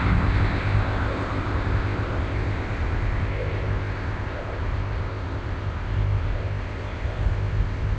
Schwanthalerstraße, Munich 德國 - walking in the Street
Walking the streets late at night, Traffic Sound